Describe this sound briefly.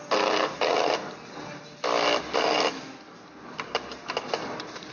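Canon X-710 colour pen plotter printer drawing straight lines: its stepper motors drive the pen carriage and paper roller in repeated short bursts of whirring and buzzing, with brief pauses between strokes.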